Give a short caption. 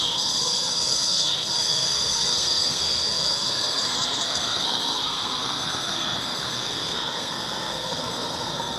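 Black-capped chickadee calls.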